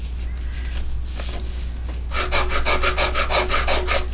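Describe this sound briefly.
Hands rubbing back and forth over a paper card on the desk, pressing a freshly glued piece down.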